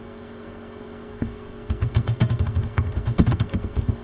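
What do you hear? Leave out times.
Typing on a computer keyboard.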